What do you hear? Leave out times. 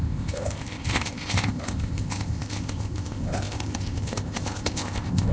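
Pokémon card booster pack wrappers crinkling and tearing open, and cards being handled, in a steady run of small crackles and clicks.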